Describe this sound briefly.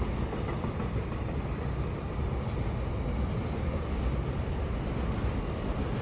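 Double-stack container freight wagons rolling past at speed: a steady, loud rumble and clatter of wheels on the rails.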